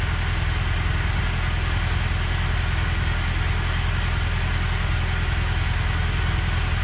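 2002 Toyota Tacoma engine idling steadily, heard from beneath the truck, running on its fresh oil fill with a newly fitted oil pan while it is checked for leaks.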